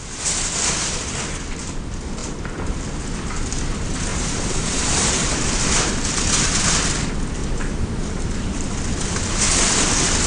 Libertava, Lithuania, in abandoned mansion
abandoned wooden mansion. it's already dangerous to walk inside. roof is half falled down, so the walls. some ambience on the stairs leadng to the second floor...
Utenos apskritis, Lietuva